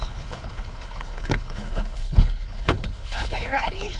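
Knocks and clunks of a car door and a camera being handled around it: a few sharp knocks and a heavier low thump about two and a half seconds in. A voice briefly joins near the end.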